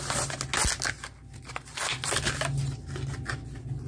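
A Hot Wheels blister pack being cracked open by hand: a sharp plastic snap just under a second in, then a run of crackling and clicking of plastic and card.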